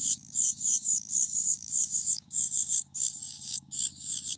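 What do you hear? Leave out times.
Nestlings begging in the nest.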